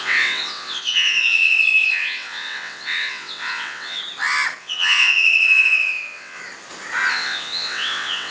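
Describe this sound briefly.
Dawn chorus of several bird species calling and singing together, with harsher short calls among them.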